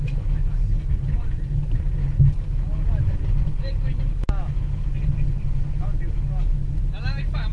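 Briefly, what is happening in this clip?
Steady low rumble of wind and water around a small open boat at sea.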